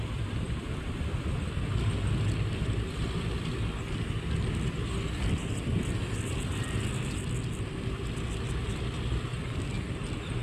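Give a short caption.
Road traffic noise from riding in close traffic beside a small truck.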